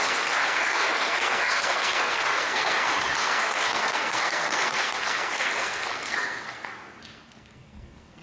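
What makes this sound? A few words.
applause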